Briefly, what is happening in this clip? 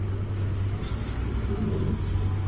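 Scania OmniLink city bus heard from inside while riding: a steady diesel engine drone with road noise.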